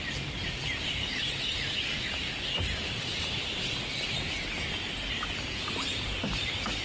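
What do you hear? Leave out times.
Small birds chirping continuously in many overlapping short calls. A few soft knocks come from a child's steps on the playground climbing stairs.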